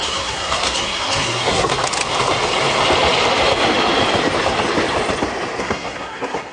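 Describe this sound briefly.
Meitetsu Mo750 and Mo510 electric railcars, running coupled, pass close by. The wheels click over the rail joints.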